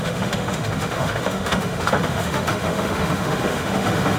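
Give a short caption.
Kobelco SK85MSR compact excavator's diesel engine idling steadily; its level jumps abruptly up or down a few times.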